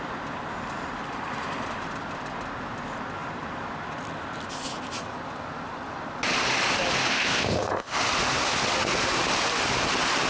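Steady road noise inside a moving car. About six and a half seconds in it cuts to much louder wind buffeting the microphone aboard a boat on open water.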